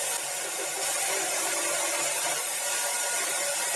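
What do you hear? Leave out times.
Wooden parts of a sharpening jig handled and fitted together, with scattered knocks and clicks.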